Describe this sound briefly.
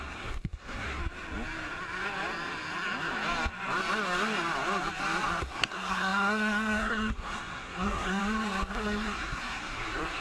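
125cc two-stroke motocross bike's engine, revving hard and dropping off again and again as the rider shifts gears and rolls off for turns and jumps, heard loud and close from the rider's helmet.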